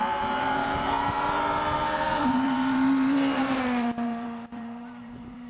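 Rally car engine running hard at high revs as the car passes, holding one steady note. The pitch steps down about two and a half seconds in and again around four seconds in, and the sound is quieter after that.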